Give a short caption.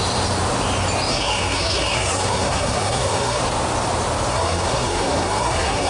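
Outdoor background of a steady low rumble.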